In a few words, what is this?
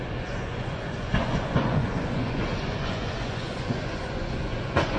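fire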